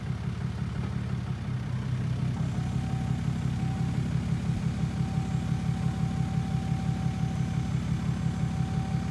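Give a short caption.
A vehicle engine running steadily with an even low pulse.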